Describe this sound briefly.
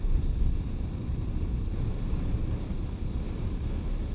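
Wind buffeting the microphone of a camera moving along a gravel track, mixed with the rumble of tyres rolling over the loose gravel.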